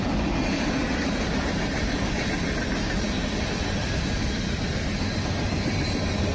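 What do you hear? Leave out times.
Norfolk Southern mixed freight train's cars rolling past close by: a loud, steady rumble of steel wheels on the rails.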